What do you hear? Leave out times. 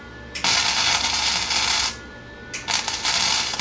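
A handheld electric power tool runs on the Jeep's bodywork, its whine wavering in pitch.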